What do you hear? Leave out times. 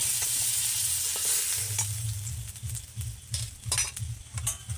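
Cauliflower florets sizzling in hot mustard oil in an iron karai as they are lifted out with a metal spatula.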